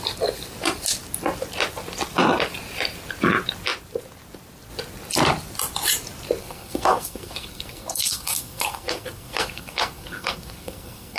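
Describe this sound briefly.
A person eating strawberry fresh-cream cake: close chewing and biting, with an irregular run of short mouth clicks and smacks.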